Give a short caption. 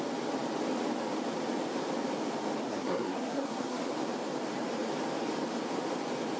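Steady, even cabin drone of a Beechcraft King Air 300's twin turboprop engines and propellers on final approach.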